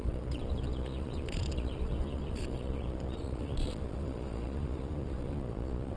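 Lakeside ambience: a steady low rumble with a few short, high bird chirps scattered through it.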